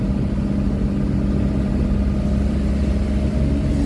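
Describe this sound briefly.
Truck engine running as the truck drives, a steady low drone.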